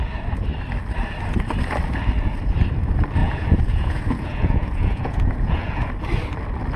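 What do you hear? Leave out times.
A 2016 Trek EX9 29 full-suspension mountain bike being ridden along a dirt trail: a steady heavy rumble of wind and tyre noise with the bike's rattle and scattered knocks over rough ground.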